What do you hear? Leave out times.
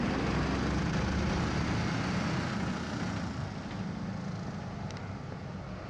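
A motor vehicle's engine and tyres passing along a snowy street.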